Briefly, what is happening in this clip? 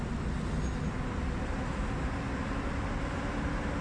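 PKP Intercity EP07 electric locomotive hauling its passenger carriages past at low speed, motors humming with a tone that rises as it gathers speed, over a steady rumble of wheels on rail.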